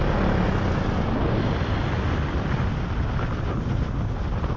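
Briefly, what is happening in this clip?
Paramotor engine and propeller running steadily in flight, mixed with wind rushing over the microphone.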